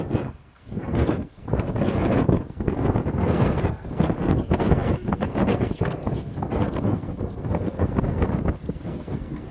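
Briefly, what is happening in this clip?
Strong wind buffeting the microphone.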